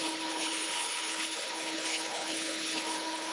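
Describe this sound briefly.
6040 CNC router spindle running steadily with a whine, its small bit carving a wooden relief, over a steady rushing noise.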